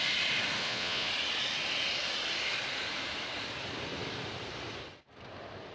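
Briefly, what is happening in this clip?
Jet noise from an Airbus A350-900's Rolls-Royce Trent XWB engines on the landing rollout, with spoilers raised: a steady rushing roar.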